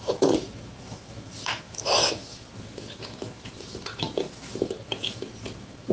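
A person eating jjajangmyeon, noodles in black bean sauce, close to the microphone: two slurps as the noodles are sucked in, about half a second and one and a half seconds in, then soft wet chewing with small clicks.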